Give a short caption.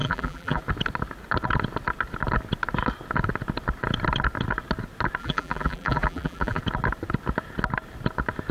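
Dense, irregular rattling and knocking from a bike-mounted camera shaken by the bicycle rolling over bumpy, patched asphalt.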